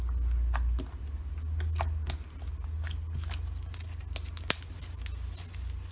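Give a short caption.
Hands kneading and squeezing pink slime with Model Magic clay worked into it, making soft sticky clicks and small crackles at irregular moments. A steady low hum lies underneath.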